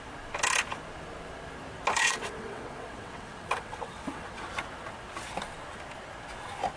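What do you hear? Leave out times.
Hand socket ratchet clicking as it turns the hose-clamp screw on the intake's rubber coupler at the throttle body.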